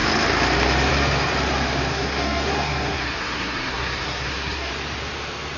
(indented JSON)
{
  "title": "Lime Street, Newcastle upon Tyne, UK - Lime Street",
  "date": "2019-10-13 15:28:00",
  "description": "Walking Festival of Sound\n13 October 2019\nBus, Car and train sound outside Cluny Bar",
  "latitude": "54.98",
  "longitude": "-1.59",
  "altitude": "15",
  "timezone": "Europe/London"
}